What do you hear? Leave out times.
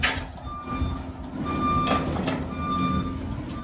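An engine running with a backup alarm beeping over and over, the sound of machinery reversing, with scattered knocks and clanks.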